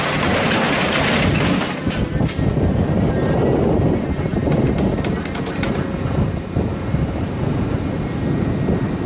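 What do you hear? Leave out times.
Scrap-handling machine's engine and hydraulic grapple running steadily while scrap metal is picked up and dropped.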